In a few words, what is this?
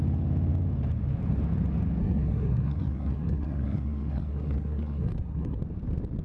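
motorcycle engine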